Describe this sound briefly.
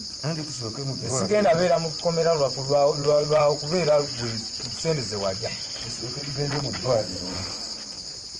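A steady, unbroken chorus of crickets.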